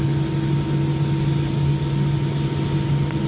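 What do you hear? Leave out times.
Cabin noise of an Airbus A319 taxiing, heard from a seat over the wing: a steady engine and cabin hum with several constant tones, and a few faint clicks.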